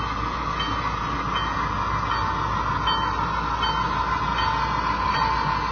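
Model railroad diesel locomotive with onboard sound running slowly past: a steady engine drone with its locomotive bell ringing about once every three-quarters of a second.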